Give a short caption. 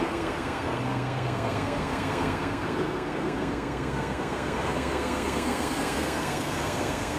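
Busy road traffic passing close by: cars, minibuses and trucks running past in a steady stream.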